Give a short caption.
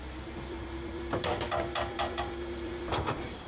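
STILL forklift's hydraulic pump humming in two spells as the mast and bin-tipping adapter are worked, with clanks in between.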